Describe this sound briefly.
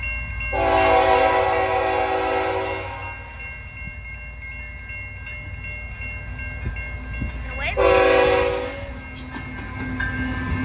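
Canadian National freight locomotive sounding its multi-chime air horn for a grade crossing: a long blast, a short one and another long one. Under the horn the crossing bell rings steadily and the train rumbles low as it rolls up.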